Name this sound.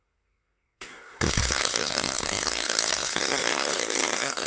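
MIG welder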